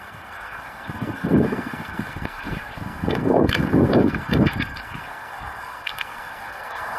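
The bolt of a Savage Model 10 bolt-action rifle being worked by hand: a few clicks about one and a half seconds in, then a louder run of metallic clacks around three and a half seconds in as the bolt is opened and drawn back to extract the fired .308 case.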